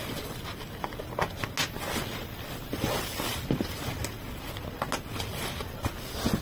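Cloth pouches being handled on a wooden table: soft fabric rustling with about four sharp clicks spread through, the loudest about two seconds in, from the pouches' plastic snap fasteners being pressed and pulled open.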